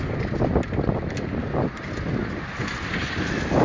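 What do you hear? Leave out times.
Wind buffeting the microphone of a camera on a moving bicycle, rising and falling irregularly, with the bike rattling and clicking as it rolls over paving.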